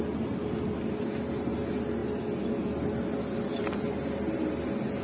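Locomotive standing at idle, its engine and machinery giving a steady low hum with a faint click just under four seconds in.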